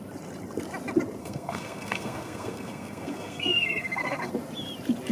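Steady low rumble and water wash of a boat drifting at sea, with a short high gull call about three and a half seconds in.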